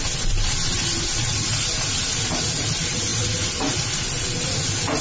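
Chopped onions sizzling steadily in hot oil in a kadhai as they are stirred with a wooden spatula, with a few light strokes of the spatula against the pan.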